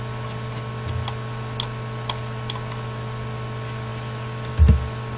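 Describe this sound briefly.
Computer mouse clicks and keyboard taps, sharp and scattered, with a few clusters of louder knocks, over a steady electrical hum.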